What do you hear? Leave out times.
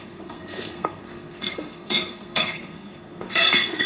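Spoons and forks clinking and scraping against glass and ceramic plates and bowls during a meal, in irregular short knocks, a few of them sharper and louder, over a faint steady hum.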